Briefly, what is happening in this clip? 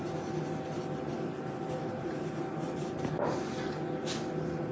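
A CarbOthello pastel pencil lightly shading on Pastelmat paper: a faint dry scratching over a steady low room hum.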